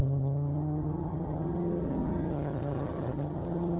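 Audi 8Y's turbocharged 2.0 TSI four-cylinder pulling hard under full throttle, breathing through a newly fitted Blaze Atom intake, heard from inside the cabin. The engine note rises steadily and levels off near the end.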